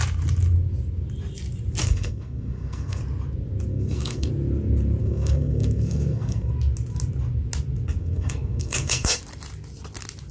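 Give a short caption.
Clear plastic cellophane packaging being crinkled and torn open by hand.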